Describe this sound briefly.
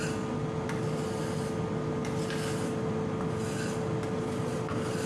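Metal scraper spatulas scraping and chopping frozen ice cream base on a steel cold plate: repeated rasping strokes with sharp clicks of the blades on the plate, over a steady hum.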